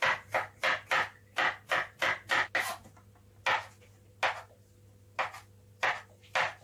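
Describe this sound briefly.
Kitchen knife cutting tomato on a cutting board.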